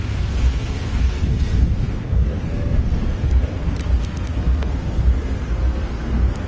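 Wind buffeting the camcorder microphone: a loud, steady low rumble with a few brief high clicks around the middle.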